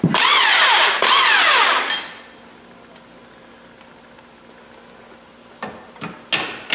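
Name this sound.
impact wrench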